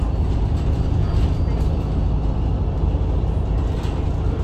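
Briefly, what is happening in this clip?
Interior running noise of a MAN Lion's City G articulated diesel bus under way: the MAN D2066 six-cylinder diesel and drivetrain give a steady low drone, with a few short rattles from the cabin fittings.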